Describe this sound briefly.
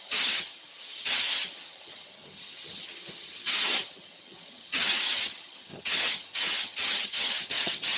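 HVLP spray gun hissing in repeated short bursts as the trigger is pulled and released, spraying POR-15 rust preventive coating.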